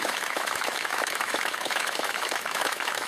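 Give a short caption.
A crowd applauding: many hands clapping steadily and densely.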